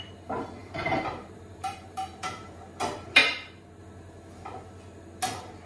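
Metal pans and cooking utensils clattering on a gas hob: a dozen or so irregular knocks and clinks, some ringing briefly.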